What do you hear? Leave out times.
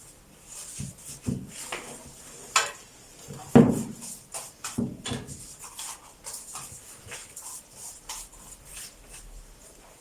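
Thin phyllo pastry sheets rustling and being pressed down as they are layered in a paper-lined tray, with a brush dabbed between the layers and scattered soft knocks.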